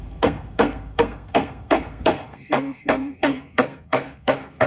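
Mallet knocking the wooden beams of a pergola's cross-halving joints down into place: a steady run of sharp knocks, about three a second.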